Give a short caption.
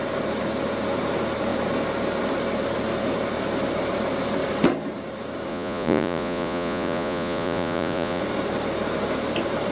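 Homemade PTO-driven log splitter running off a Massey-Harris Model 30 tractor. The geared-up single-stage hydraulic pump and tractor engine run steadily with a steady whine.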